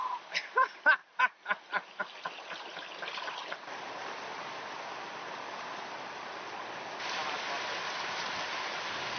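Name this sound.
river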